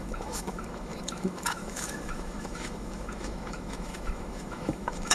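Close-up chewing of spicy fried-egg salad, with a few light clicks and crackles scattered through.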